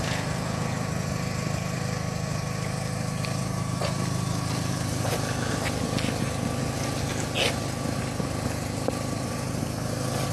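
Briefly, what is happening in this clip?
2003 Volkswagen Beetle's 2.0-litre four-cylinder engine idling steadily.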